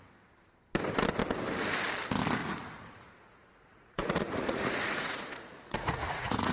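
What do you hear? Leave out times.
Aerial fireworks shells bursting overhead in quick succession.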